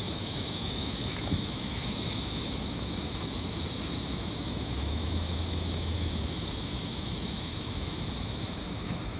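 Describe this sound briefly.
A chorus of summer insects singing, a steady high-pitched shrill.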